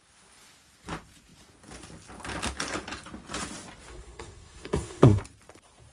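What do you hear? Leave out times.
A door being opened and shut on arriving home.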